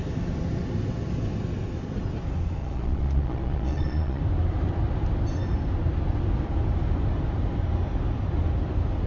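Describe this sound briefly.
Vehicle noise heard from inside a car.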